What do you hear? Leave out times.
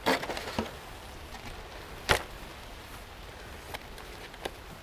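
Damp potting soil being scooped by hand from a steel bowl and dropped into a cut-down plastic milk jug.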